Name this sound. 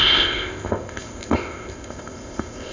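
sniff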